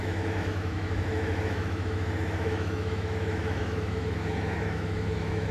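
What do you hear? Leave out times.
Heavy road-construction machine's diesel engine running steadily under load, a constant low drone.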